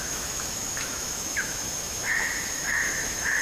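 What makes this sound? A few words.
insect chorus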